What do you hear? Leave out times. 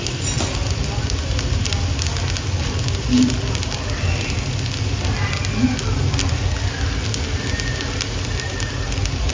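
Shrimp fried rice sizzling in a stainless-steel frying pan, with scattered crackling pops over a steady low rumble.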